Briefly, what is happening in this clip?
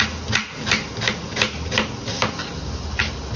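Kitchen knife slicing red onions on a cutting board.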